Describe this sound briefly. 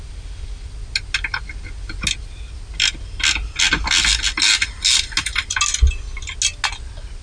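Socket ratchet clicking and metal tools clinking in scattered bursts as bolts on a car's fuel filter are worked loose.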